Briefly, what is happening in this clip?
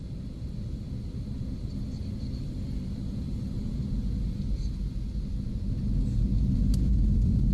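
Jet airliner engines heard from inside the cabin: a steady low rumble while taxiing that slowly builds.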